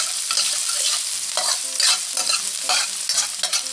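Ginger and garlic sizzling as they are sautéed in a stainless steel wok, stirred with a metal spoon that scrapes and clinks against the pan again and again.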